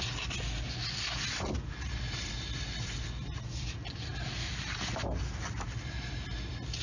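Paper Strat-O-Matic football cards being flipped through and slid over one another: three soft swishes with a few faint taps, over a low steady hum.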